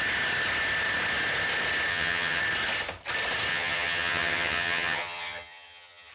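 DCK KPB22C corded electric impact wrench hammering on a bolt torqued to 500 Nm, undoing it, with a steady high whine over the hammering and a short break a little after three seconds. About five seconds in the trigger is released and the motor's whine falls as it spins down.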